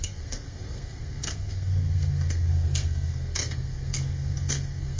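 About a dozen sharp, irregular clicks and ticks from a hobby knife blade working under the thin plastic vacuform wrap on a model rocket body tube, prying the glued wrap up, over a low steady hum.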